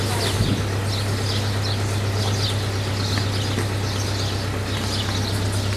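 An engine idling with a steady low hum, with many small birds chirping repeatedly over it. A couple of brief knocks sound near the start.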